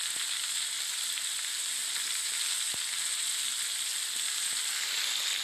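Battered squid pieces deep-frying in hot oil in a wok: a steady sizzle with a few faint pops.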